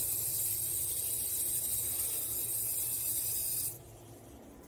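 Automatic sensor faucet running a spray of water onto a hand, a steady hiss that cuts off suddenly about four seconds in.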